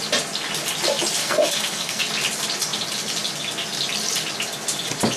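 Water pouring steadily from a glass pitcher into a stainless steel pressure-cooker pot, splashing onto the meat and tomato paste inside, with a light knock near the end.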